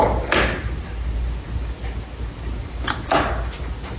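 Wayne's Audio WS-2 metal record clamp being seated over a Technics SL-1200 turntable spindle: a few light metallic clicks and knocks in the first half second, then two more sharp clicks about three seconds in.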